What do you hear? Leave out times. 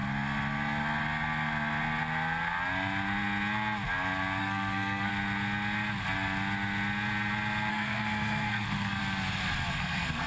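Triumph Daytona 675's inline three-cylinder engine at racing speed: the note climbs with each pull, drops sharply at every upshift, and sweeps down through downshifts into the corners, over a steady rush of wind and road noise.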